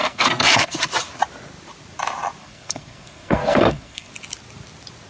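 Handling noises from a cardboard pizza box being shut and moved: short scrapes and rustles, the loudest a brief scrape about three seconds in.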